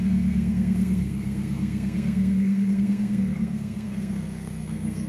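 A BMW E30's engine running at low revs as the car backs slowly out of a garage. It grows a little quieter as the car moves away.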